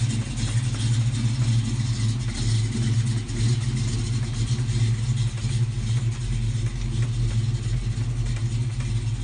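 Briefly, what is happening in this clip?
The engine of a 1956 Chevrolet pickup idling steadily.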